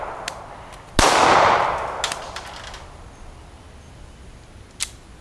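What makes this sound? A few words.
pistol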